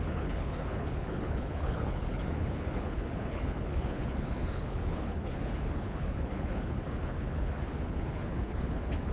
neoscenes: Melbourne Central, Track 1
Melbourne VIC, Australia, 30 May 2011